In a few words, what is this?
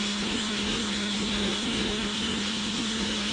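hot air gun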